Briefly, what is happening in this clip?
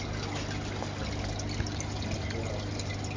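Aquarium filters and aeration bubbling and trickling over a steady low hum.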